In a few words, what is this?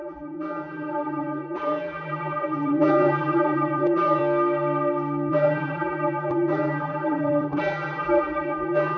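church bell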